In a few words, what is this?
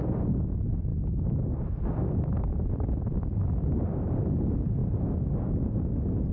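wind noise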